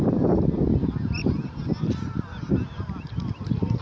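Wind buffeting the microphone in an irregular low rumble, with faint distant shouts and a short honking call.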